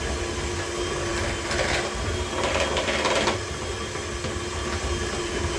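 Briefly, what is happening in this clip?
Electric hand mixer with dough hooks running steadily, kneading minced meat in a plastic bowl, with a steady motor whine.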